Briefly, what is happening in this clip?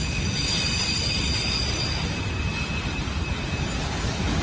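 Freight train cars rolling past over a steady low rumble, their wheels squealing in several high, thin tones as they take a tight curve.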